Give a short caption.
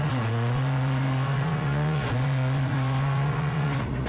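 Opel Corsa Rally4's turbocharged three-cylinder engine heard from inside the cockpit at full stage pace, revving up and falling back again and again through quick gear changes and lifts as the car brakes and accelerates between corners.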